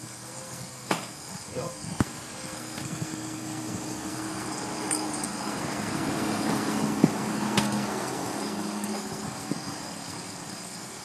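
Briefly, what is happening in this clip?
Insects chirping steadily in a fast, even pulse, with a few sharp knocks on steel roof panels as a person moves about and sits down on them.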